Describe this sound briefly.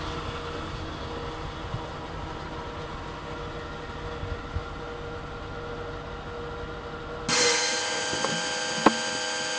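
A car being filled with diesel at a fuel pump: after some clicks and three short beeps.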